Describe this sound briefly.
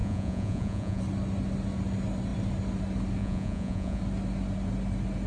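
Cabin noise inside a Boeing 737-800 in flight, heard from a seat over the wing: the CFM56-7B engines' steady drone with a strong low hum, under an even rush of airflow.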